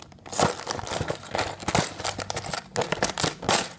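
Cardboard LEGO box being opened by hand: the flap is pried and torn open with several sharp snaps and rustling of cardboard.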